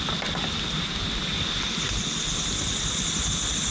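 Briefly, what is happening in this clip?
Insects calling in the background.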